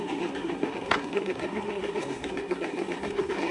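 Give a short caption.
An RC scale crawler's electric motor and gearbox whirring steadily as it crawls slowly over a wooden-slat obstacle.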